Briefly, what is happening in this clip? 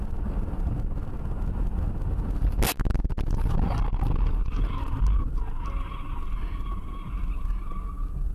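Car on a highway heard from inside, with steady road and engine rumble.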